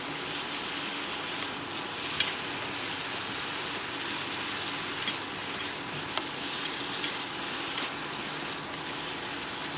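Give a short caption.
Shredded chayote and garlic sizzling as they stir-fry in a nonstick pan, with scattered sharp pops and clicks as they are stirred with chopsticks, over a faint steady hum.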